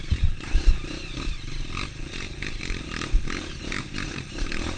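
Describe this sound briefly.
Honda CRF230F dirt bike's single-cylinder four-stroke engine running under load over rough trail, with clattering and knocking as the bike and camera jolt over roots and rocks.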